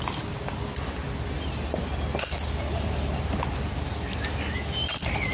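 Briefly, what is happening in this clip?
Feed pellets rattled fast inside a stemmed wine glass.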